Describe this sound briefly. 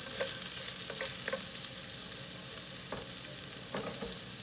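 Sliced vegetables sizzling in a cast-iron skillet, with the repeated scrape and knock of a wooden spatula stirring them against the pan. After asparagus spears are pushed in from a sheet pan.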